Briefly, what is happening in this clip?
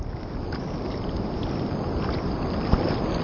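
Ocean surf washing over a waterproof action camera at water level.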